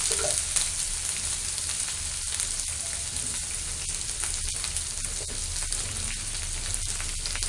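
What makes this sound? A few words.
frying vegetables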